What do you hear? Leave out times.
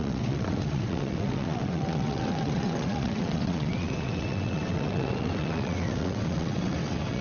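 A steady procession of touring motorcycles and trikes riding slowly past, their engines making a continuous low rumble. A few short, steady high tones come and go over it.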